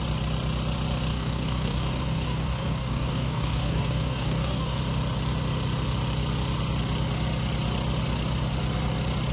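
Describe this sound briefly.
Engine of a Wood-Mizer LT28 portable band sawmill running fast.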